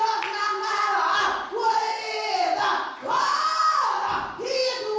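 A woman's voice singing loudly through a microphone, in long held notes that slide up and break off every second or so, with the echo of a large hall.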